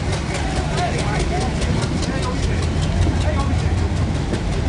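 A moving Indian Railways ICF passenger coach heard from its open doorway: a steady low rumble of wheels on track with a rapid, even clicking of about six clicks a second.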